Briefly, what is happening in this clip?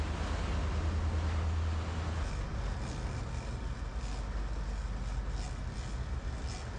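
A sportfishing boat's engine running under way with water rushing past the hull.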